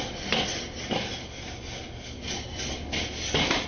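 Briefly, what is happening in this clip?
Grill brush scrubbing the hot, oil-sprayed cooking grate of a Weber charcoal kettle.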